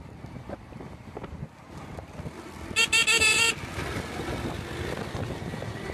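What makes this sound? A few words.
car horn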